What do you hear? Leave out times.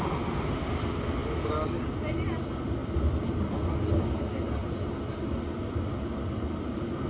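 Interior of a London Underground District line train running at speed: steady rumble of wheels on rail.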